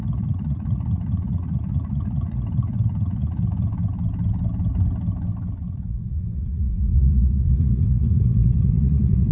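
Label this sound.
car engine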